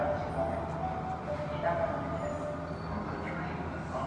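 Osaka Metro 80 series linear-motor subway train approaching through the tunnel, a steady low rumble.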